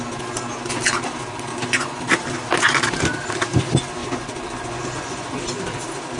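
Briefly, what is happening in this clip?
Wire balloon whisk stirring eggs into dry flour in a stainless-steel bowl.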